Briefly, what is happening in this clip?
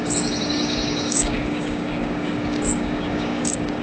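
Small songbirds at a feeder.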